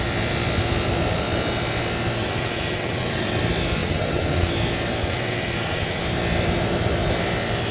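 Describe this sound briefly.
Bench grinder running with a wire wheel brushing rust off the steel handle of an Estwing hammer, a steady scratchy whir.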